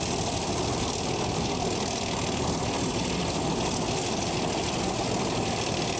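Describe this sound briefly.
Diesel train engine running steadily.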